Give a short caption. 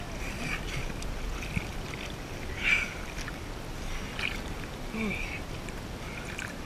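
Water lapping and splashing close to a waterproof action camera at the waterline, in short irregular slaps.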